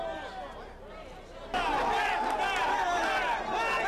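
Several people's voices overlapping, typical of spectators shouting at a football match. The voices get suddenly louder a little under two seconds in.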